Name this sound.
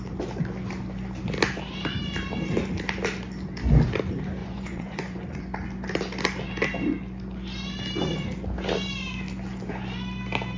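cat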